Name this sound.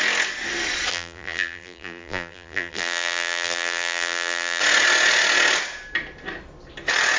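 power tool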